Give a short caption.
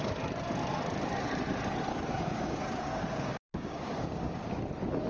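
Go-kart engines running as several karts lap a track, their pitch rising and falling as they speed up and pass.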